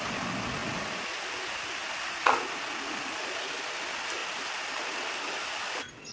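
Steady even hiss that cuts off suddenly near the end, with one short knock about two and a half seconds in.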